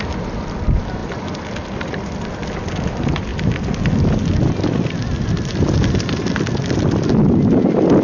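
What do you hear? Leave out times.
Wind buffeting the microphone on a moving bicycle, over the hiss and crackle of bicycle tyres rolling on a road.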